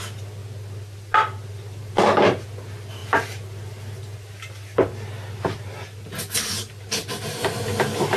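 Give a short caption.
Japanese kanna being set and tested on wood.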